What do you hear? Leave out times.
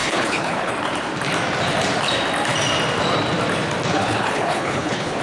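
Table tennis balls clicking off bats and tables in rallies on several tables at once, an irregular patter of short sharp pings, with voices in the background.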